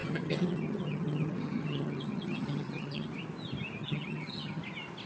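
Songbirds chirping in many quick, short calls that grow busier about halfway through, over a low, steady rumble that slowly fades.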